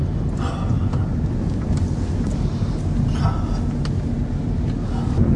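Car engine and tyre noise heard from inside the cabin while driving: a steady low drone with a few faint light knocks.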